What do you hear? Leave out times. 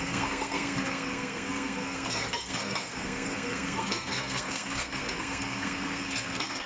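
Hydraulic rock breaker on a JCB excavator hammering quarry stone in a rapid, continuous run of blows, over the excavator's diesel engine running under load.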